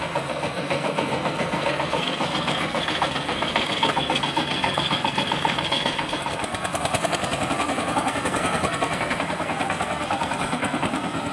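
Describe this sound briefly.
Single-cylinder diesel engine of an 18 hp FORTE mini-tractor running steadily, heard close up as the tractor drives along.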